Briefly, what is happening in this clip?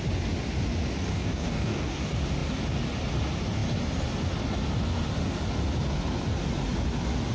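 Waterfalls pouring into a rock pool, a steady, loud rush of falling water.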